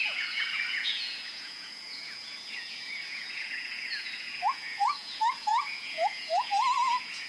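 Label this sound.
birds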